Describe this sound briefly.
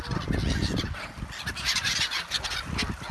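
A flock of black-headed gulls calling, many harsh overlapping cries at once.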